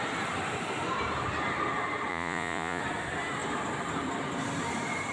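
Rotating jet-car amusement ride in motion: its machinery running with a steady rumble and rushing noise, and faint drawn-out high squeals over it.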